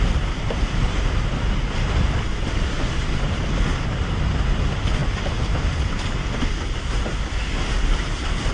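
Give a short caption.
Strong wind buffeting an action camera's microphone, over water rushing and splashing against the hull of a windsurf raceboard sailing fast through chop.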